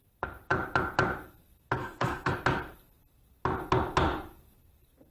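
Hammer knocking on the rusty metal housing of a sump pump whose motor won't start, in three quick runs of three or four blows, each blow ringing briefly. The motor is seized.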